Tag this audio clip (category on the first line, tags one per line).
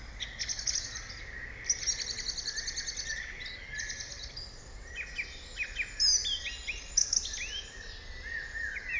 Soundscapes > Nature
alice-holt-forest
artistic-intervention
data-to-sound
Dendrophone
field-recording
natural-soundscape
phenological-recording
raspberry-pi
sound-installation
soundscape
weather-data